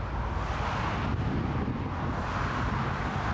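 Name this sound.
jet airliner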